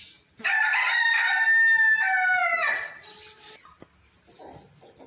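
Aseel rooster crowing once: a single cock-a-doodle-doo about two and a half seconds long, starting about half a second in and falling in pitch at the end.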